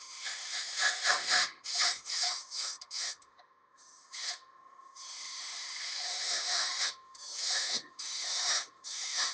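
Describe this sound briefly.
A turning gouge cutting a spinning wood blank on a lathe: a hissing scrape in a quick run of short passes.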